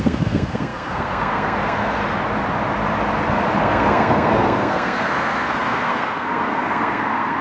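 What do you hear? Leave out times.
Road traffic going by: a continuous wash of tyre and engine noise that rises and falls as vehicles pass.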